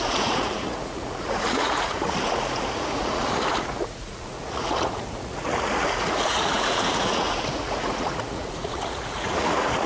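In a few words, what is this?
sea waves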